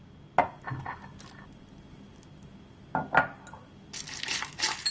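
A spoon knocking and clinking against a ceramic bowl and a glass jar as yogurt and jam are spooned out. About two-thirds of the way in, granola poured from a glass jar starts rattling into the bowl.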